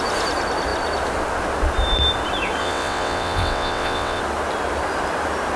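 Steady outdoor breeze noise with low rumbles of wind on the microphone, and a couple of faint, short, high bird chirps, one about two seconds in.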